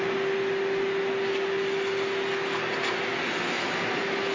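Steady drone of large-workshop machinery: an even rush of noise with a constant hum held at one pitch.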